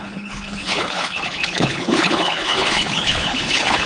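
A striped bass thrashing at the surface beside the boat as it is held for release by hand, splashing the water, getting louder in the second half.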